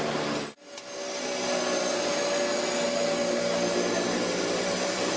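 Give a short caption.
Twin-engine turboprop floatplane's engines and propellers heard inside the cockpit: a loud, steady drone of several tones.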